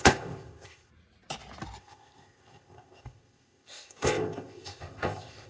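Several sharp knocks and clunks of handling, the loudest about four seconds in, over a faint low hum.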